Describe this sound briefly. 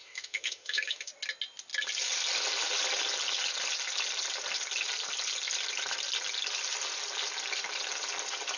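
Breadfruit slices deep-frying in hot coconut oil in a metal wok. It starts with scattered crackling pops from the hot oil.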